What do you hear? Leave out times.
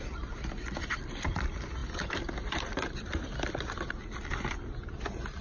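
Cardboard power bank box being handled and its inner tray slid out: scattered clicks, taps and scrapes.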